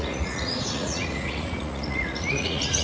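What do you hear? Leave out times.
Several songbirds singing and chirping in the trees.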